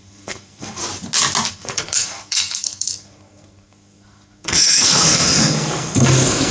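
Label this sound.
conveyor machine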